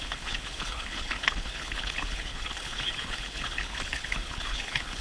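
Wind buffeting the microphone of a camera mounted on a running buggy, over a low rumble from the buggy rolling on tarmac, with an irregular patter of runners' footsteps and light clicks.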